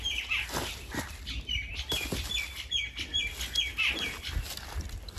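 A bird calling in quick runs of repeated short chirps, twice, over a steady low rumble. A dull low thump comes near the end.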